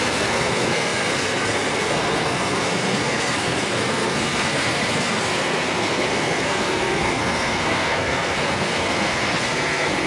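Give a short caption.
Container freight wagons rolling past at close range.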